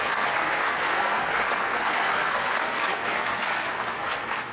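Audience in a large hall applauding. The clapping holds steady, then thins and fades away in the last second or two.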